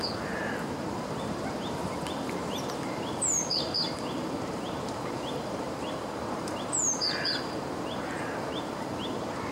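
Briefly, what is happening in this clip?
Male great tit singing.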